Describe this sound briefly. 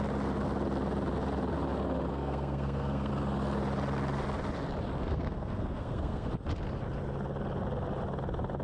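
Airbus H125 helicopter hovering with a powerline pole slung beneath it on a long line: main rotor and single turboshaft engine running loud and steady.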